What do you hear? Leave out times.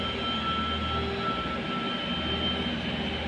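Steady machinery drone in a large industrial hall.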